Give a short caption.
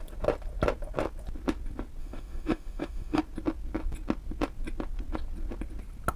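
Dry white chalk being bitten and chewed: repeated sharp, irregular crunches of the chalk snapping and crumbling between the teeth, over a faint low hum.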